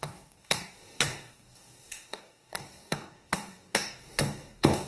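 Hatchet chopping down a wooden spoon blank held upright on a chopping block: about a dozen sharp strikes, roughly two a second, that stop about a second before the end.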